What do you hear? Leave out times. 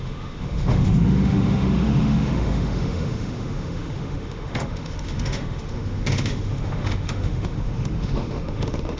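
Van running, heard from inside the cabin.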